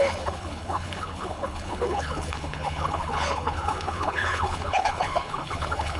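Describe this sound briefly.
A large flock of chickens clucking continuously.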